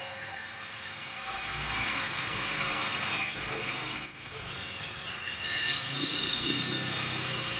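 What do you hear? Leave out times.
Caowang CW1336 wall chaser with a 125 mm abrasive cut-off disc, grinding through steel with a steady motor whine under a harsh, hissing cut. It starts abruptly and runs on without a break. The machine's low blade speed makes more friction, so the cut goes slowly and not cleanly.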